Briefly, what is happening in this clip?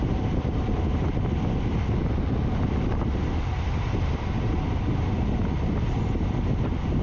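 Steady rush of wind over a bike-mounted camera's microphone, with tyre noise on asphalt, as a road bicycle rolls along at speed.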